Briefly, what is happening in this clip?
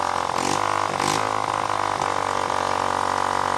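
A 1975 Honda C50's small single-cylinder four-stroke engine running on a bench, lumpy and in need of carburettor adjustment. Its speed shifts several times as the carburettor is adjusted, with two pairs of brief sharp pops along the way.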